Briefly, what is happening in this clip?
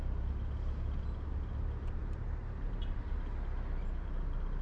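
Car driving on the road.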